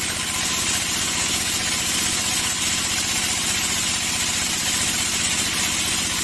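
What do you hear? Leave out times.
Band sawmill running steadily through a cut in a big hardwood log: an even machine drone from the mill's drive, with the hiss of the band blade in the wood.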